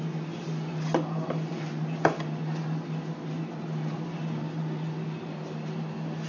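Kitchen knife working along an eel fillet on a wooden cutting board, with two sharp knocks of the blade on the board, about a second in and again a second later, over a steady low hum.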